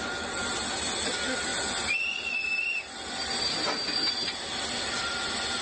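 Railway freight wagon on the track, a steady noise, with a brief high-pitched wheel squeal about one and a half seconds in.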